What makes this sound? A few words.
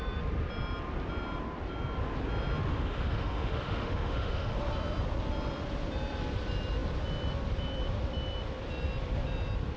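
variometer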